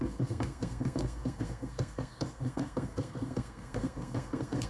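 Screwdriver turning a screw into a chainsaw's plastic air filter housing: a run of small, irregular clicks and scrapes, a few a second, over a faint low hum.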